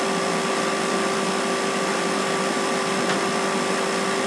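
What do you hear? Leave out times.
Steady electrical hum over a faint hiss.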